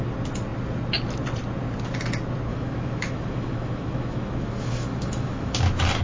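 Computer keyboard typing in short scattered bursts of light clicks, with a louder cluster of keystrokes near the end, over a low steady hum.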